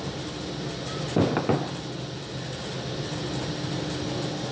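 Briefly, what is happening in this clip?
Hammer tapping a wooden top disc down onto a slatted wooden lantern frame.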